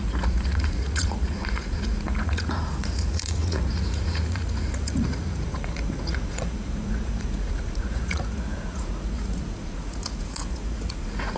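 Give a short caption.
A person chewing and biting into fresh strawberries dipped in melted chocolate, with scattered sharp mouth clicks.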